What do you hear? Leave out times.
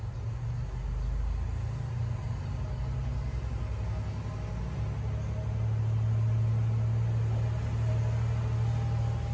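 Diesel railcar's engine running under power as the train pulls away from the station and gathers speed, heard from inside the car.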